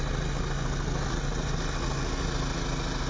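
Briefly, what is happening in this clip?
A motor running steadily, a constant low hum under an even hiss, heard over an open outdoor field feed.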